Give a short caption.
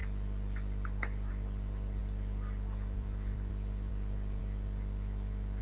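Steady electrical mains hum with background hiss on a microphone recording.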